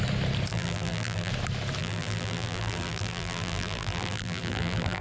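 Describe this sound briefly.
Rain on the river, with a few sharp ticks of single drops, over a steady low rumble.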